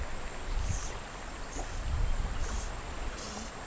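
Outdoor ambience: a low, uneven rumble of wind on the microphone, with a high, faint insect chirp repeating about once a second.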